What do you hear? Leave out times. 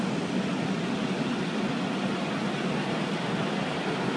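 Automatic car wash spraying water over the car, heard from inside the cabin: a steady rushing hiss of spray on the roof and glass.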